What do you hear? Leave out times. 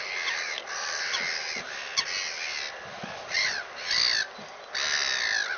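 Gulls calling, many harsh overlapping calls, some falling in pitch.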